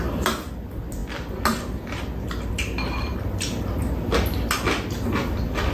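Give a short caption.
Metal spoons and chopsticks clicking against ceramic bowls and a pan as two people eat, with mouth sounds of eating.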